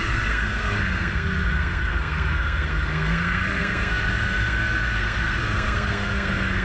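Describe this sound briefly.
2003 Ski-Doo MX Z 600 snowmobile's Rotax two-stroke twin engine running under way. Its pitch drops and climbs back several times as the throttle is eased and opened again.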